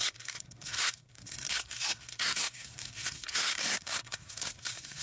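White plastic courier mailer being ripped and pulled open by hand: a string of irregular rasping rips and rustles of plastic film.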